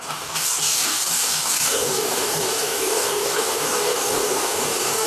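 Handheld shower head spraying water into a plastic bucket to refill it, a steady hiss that starts about half a second in, with a steady tone joining about two seconds in.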